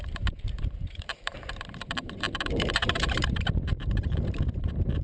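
Strong wind buffeting a body-worn camera's microphone with a heavy low rumble, over a rapid run of clicks and rattles.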